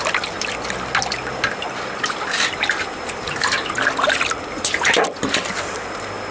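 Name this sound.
water splashing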